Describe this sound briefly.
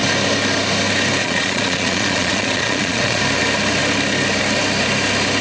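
Metal lathe spindle running at 2000 RPM, the top speed of its two-speed motor, with a 3/16 end mill in the chuck cutting a keyway into a metal bar on a light 0.2 cut. A steady machine whirr mixed with the hiss of the cutter, unchanging throughout.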